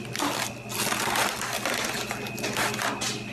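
Plastic cling film crinkling and crackling in irregular bursts as it is stretched and pressed down over a glass bowl, with a loud thump near the end.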